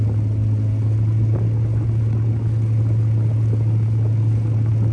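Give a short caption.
A boat's outboard motor running steadily under way, a loud, constant low drone.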